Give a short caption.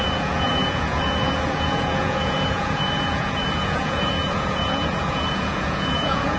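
Fire engine's engine running with a steady string of high beeps from a vehicle warning beeper.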